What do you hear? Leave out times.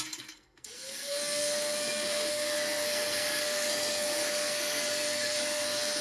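Scattered clicks and knocks of handling.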